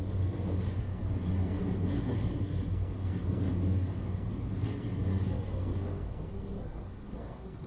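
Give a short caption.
Inside the cabin of an electric commuter train.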